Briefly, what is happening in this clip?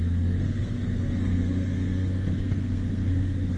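Caterpillar hydraulic excavator's diesel engine running with a steady low hum while it works.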